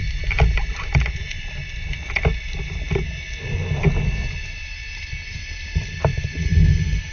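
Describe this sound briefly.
Underwater sound through a GoPro's waterproof housing: a low, muffled rumble of moving water that swells and fades.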